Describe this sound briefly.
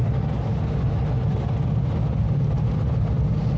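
Steady low rumble of engine and road noise heard from inside a moving bus, with a faint constant hum over it.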